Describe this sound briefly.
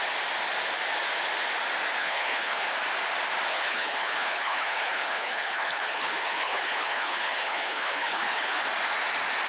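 Steady rush of falling water.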